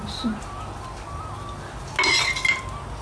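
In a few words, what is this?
spoon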